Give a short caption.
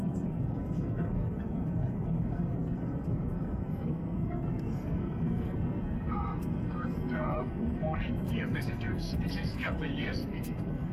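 Steady low rumble of a jet airliner's cabin in flight.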